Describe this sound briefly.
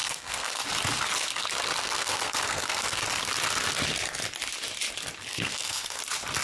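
Clear plastic bags crinkling and rustling as they are handled and pressed together.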